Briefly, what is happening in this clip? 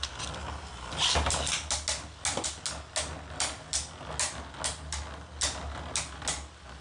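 Two Beyblade Burst tops (Hell Kerbeus and a Storm Pegasus burst remake) spinning in a plastic stadium with a steady low hum, clashing again and again with sharp clacks.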